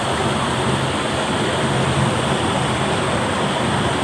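Steady rushing of running stream water, an even hiss that holds at one level.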